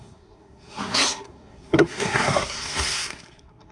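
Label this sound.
seed pouring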